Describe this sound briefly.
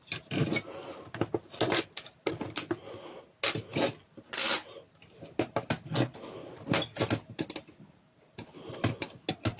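Metal brackets, springs and plastic parts of a laser-printer fuser unit clicking, clinking and rattling as they are taken apart by hand, in irregular sharp clicks.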